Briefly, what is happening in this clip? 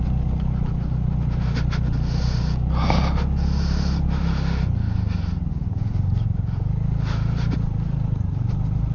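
Two-wheeler's single-cylinder engine running at low speed over a rough, rocky off-road track, its pitch shifting with the throttle a couple of times. Scattered knocks, scrapes and clatter from stones and the suspension.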